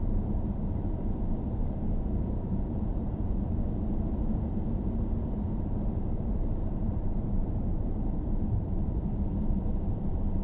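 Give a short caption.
A car being driven: steady engine and road noise, a low drone with a faint steady hum, unchanging throughout.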